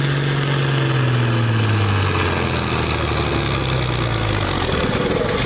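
John Deere farm tractor's diesel engine running hard while pulling a weight-transfer sled, its revs falling about one and a half seconds in and then running on at the lower speed.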